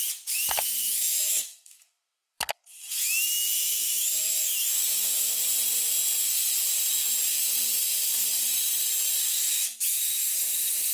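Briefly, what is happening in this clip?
Small electric rotary tool running at high speed with a high whine that rises in pitch as it spins up. It runs in several stretches separated by short stops.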